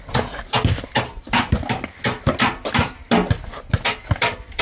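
Irregular knocks and taps, a few each second, the two heaviest about a second apart, just after a half and one and a half seconds in.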